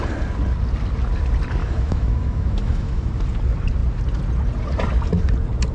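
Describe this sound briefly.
Steady low wind rumble on the microphone, with a few faint clicks from handling the fishing line and swivel.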